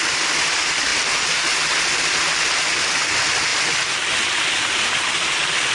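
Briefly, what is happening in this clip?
Water rushing steadily along a small irrigation ditch.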